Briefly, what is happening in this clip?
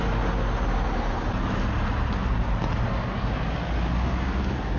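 Steady low engine rumble under a dense rushing noise.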